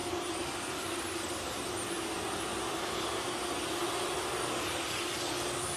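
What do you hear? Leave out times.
Bosch Athlet cordless vacuum cleaner running on a laminate floor, a steady motor hum and airflow hiss.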